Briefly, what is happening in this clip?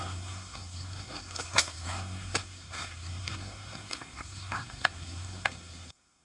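Insects trilling steadily over a low hum, with a few sharp clicks and knocks.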